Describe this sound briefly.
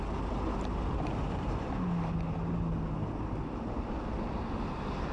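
Motor vehicle riding along a city road: the engine's low hum rises and falls in pitch as it speeds up and slows, over steady road and wind noise.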